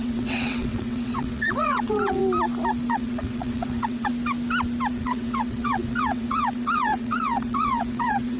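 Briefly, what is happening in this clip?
A litter of young puppies whimpering.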